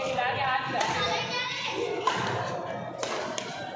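Badminton rally: several sharp racket hits on the shuttlecock, with onlookers' voices chattering in the background.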